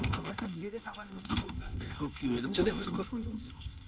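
Voices talking over the steady hiss of water sprayed from a hose onto a rusty boat engine, washing it down.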